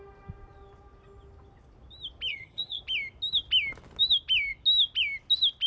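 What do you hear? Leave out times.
A yellow-cheeked tit singing.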